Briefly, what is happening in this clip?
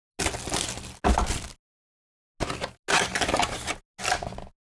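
Foil wrapper of a baseball card pack crinkling and tearing as it is opened and handled, in about five short rustling bursts.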